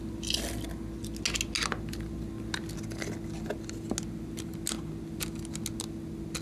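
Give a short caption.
Small plastic makeup cases being handled and opened: scattered clicks and snaps of plastic with short bursts of rustling and crinkling.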